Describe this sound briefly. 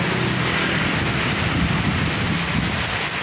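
Heavy rain pouring onto a wet asphalt street, a steady dense hiss.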